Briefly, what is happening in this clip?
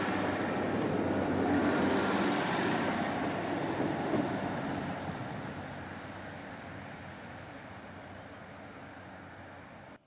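A Northern diesel multiple unit's engines under power as the train pulls away, fading as it goes.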